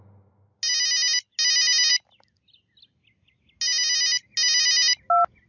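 A telephone ringing in a double-ring cadence: two rings, each of two short bursts. Near the end a short beep cuts it off as the call is answered.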